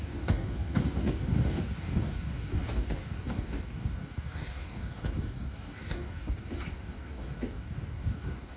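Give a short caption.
Hakone Tozan Railway electric train running past close by, its wheels rumbling and clacking over the points and rail joints.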